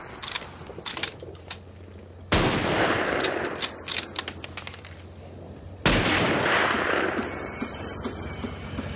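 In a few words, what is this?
rifle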